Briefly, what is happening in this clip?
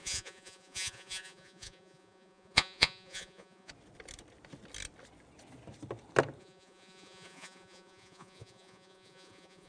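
Hand ratchet clicking as it loosens the 10 mm intake manifold bolts, in short irregular runs of sharp clicks with pauses between.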